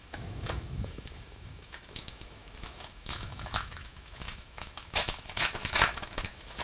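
Trading-card pack wrapper being torn open and crinkled by hand: a run of faint crackles, with the loudest crinkling about five to six seconds in.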